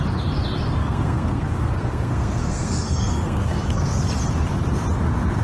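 Songbirds chirping in short, quick series of high notes, three times, over a steady low outdoor rumble.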